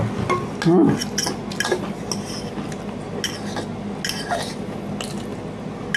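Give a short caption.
Eating salad up close: quiet chewing, with a fork clicking against a bowl.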